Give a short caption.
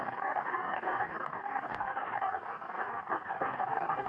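Steady underwater noise: a continuous rushing hiss with a faint hum running through it and no separate events.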